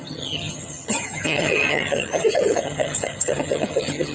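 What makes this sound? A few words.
laughter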